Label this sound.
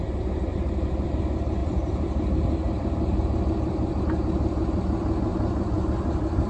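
diesel locomotive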